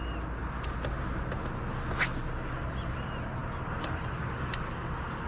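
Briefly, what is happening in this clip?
Steady outdoor ambience: a constant high insect drone with small repeated bird chirps over a low rumble, and a few brief clicks.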